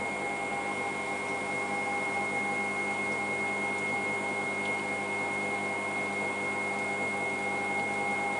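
Electric pottery wheel running at a steady speed: a constant motor hum with a thin, high steady whine.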